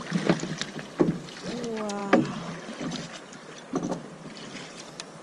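Scattered knocks and clunks in a drift boat as gear and the landed fish are handled, with a brief pitched sound about one and a half seconds in.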